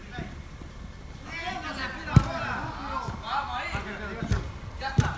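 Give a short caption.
Soccer ball being kicked on indoor artificial turf: a run of sharp thuds.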